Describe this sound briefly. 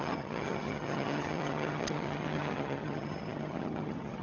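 Urban outdoor noise dominated by a passing large vehicle.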